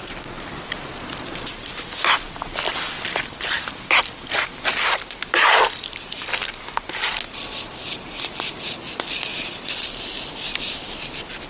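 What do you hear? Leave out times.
Chef's knife chopping and scraping soft avocado and tomato on a wooden cutting board: scattered light knocks.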